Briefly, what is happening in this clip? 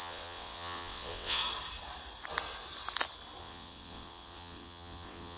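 Steady, high-pitched drone of an insect chorus in the forest, unbroken throughout, with a few faint scattered clicks.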